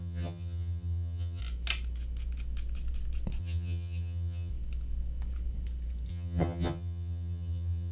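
A 1.5 mm hex driver turning short screws into a 3D-printed plastic case: faint scratching and light clicks, with a louder knock about one and a half seconds in and another about six and a half seconds in.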